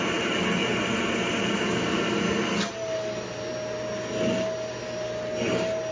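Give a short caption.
A vacuum cleaner sucks the air out of a vacuum storage bag through its hose on the bag's valve.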